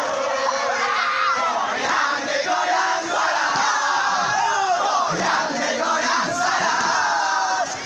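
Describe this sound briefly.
A group of young scouts shouting a yel-yel (a Pramuka group cheer) together, many loud voices at once.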